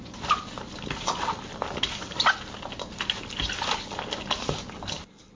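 Metal spoon clinking and scraping against a stainless steel mixing bowl, with irregular small clicks; it stops abruptly near the end.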